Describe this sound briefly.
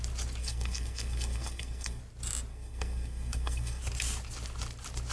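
Scattered small clicks and ticks of a T8 Torx screwdriver backing out the hinge screws of a MacBook Air A1466, over a steady low hum.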